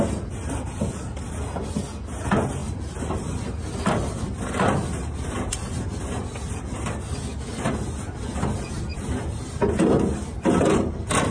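Scraping and rubbing on the metal grates of a lit gas grill, in short irregular strokes, with a heavier cluster of strokes about nine and a half seconds in.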